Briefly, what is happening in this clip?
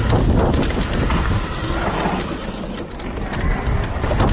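Wind buffeting the camera microphone over the rumble and clatter of a Specialized Turbo Levo electric mountain bike riding down a dry dirt trail, with frequent knocks as it runs over bumps.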